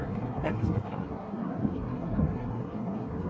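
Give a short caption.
Outdoor ambience of people's voices in the background over a steady low rumble.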